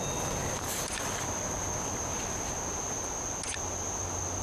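A steady, high-pitched insect trill, one unbroken cricket-like tone, with a sharp double tick about a second in and again a couple of seconds later.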